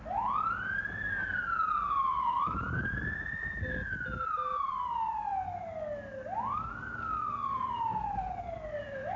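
Emergency vehicle siren wailing, heard from inside the cab of a fire department car. Each cycle rises quickly and then falls slowly, over and over a few seconds apart.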